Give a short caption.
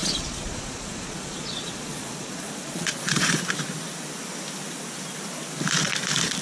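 House sparrow sand-bathing in dry potting soil and bark mulch.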